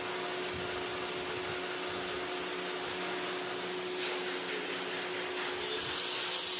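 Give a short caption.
Metal lathe running steadily with a constant hum while a thread is cut into a large steel shaft.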